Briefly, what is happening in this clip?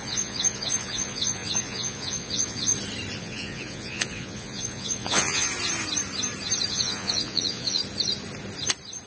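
Birds calling in repeated runs of quick, high chirps, over a steady high-pitched ringing.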